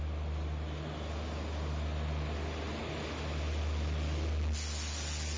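Indian Railways electric locomotive and its train of AC coaches rolling in along the platform: a steady low hum over the rumble of wheels on rail. A sudden loud hiss joins about four seconds in as the coaches pass.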